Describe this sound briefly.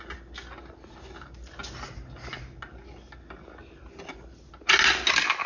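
A marble rolling round a plastic funnel bowl of a VTech Marble Rush marble run, quietly and with faint ticks.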